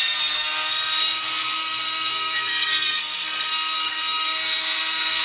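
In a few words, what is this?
rotary tool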